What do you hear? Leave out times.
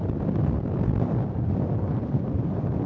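Wind buffeting the camcorder microphone: a steady low rumbling noise that surges slightly.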